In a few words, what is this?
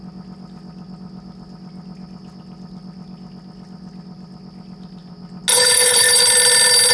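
boom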